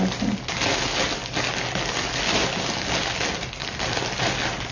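Thin clear plastic bag crinkling and rustling in irregular bursts as hands unwrap a soft bun from it.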